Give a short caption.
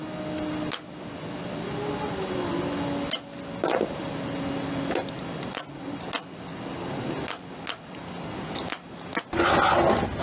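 Nail gun firing about a dozen sharp shots at uneven intervals, driving nails into a wooden sign frame.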